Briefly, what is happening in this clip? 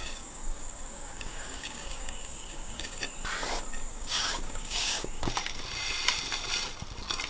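Kitchen work by hand: utensils clinking and scraping against a bowl as ingredients are stirred and mixed, in many short strokes.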